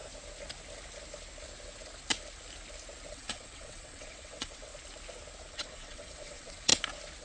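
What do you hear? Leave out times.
Steady sound of liquid, running or bubbling.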